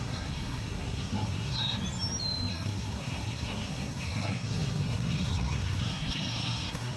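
Small birds chirping and whistling on and off, with a short rapid trill near the end, over a steady low outdoor rumble.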